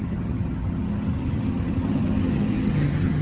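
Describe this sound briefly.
A motor vehicle on the street.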